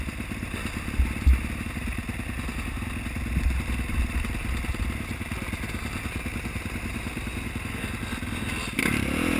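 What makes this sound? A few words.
dirt bike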